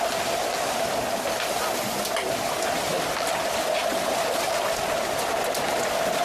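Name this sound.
signal horn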